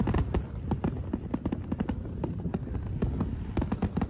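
Fireworks going off in a display: an irregular, rapid string of bangs and pops, about five a second.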